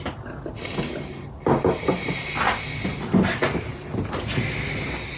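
Handling sounds on a kitchen counter: a few light knocks and some rubbing, starting about one and a half seconds in, as a bottle is set down and things are moved about.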